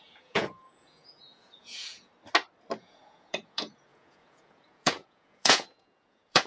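Hammer striking a socket held as a drift on a bearing in a Yamaha TZR 125 aluminium crankcase half, knocking the bearing out: about eight sharp metallic knocks at irregular intervals. The case was first warmed with a gas torch to loosen the bearing.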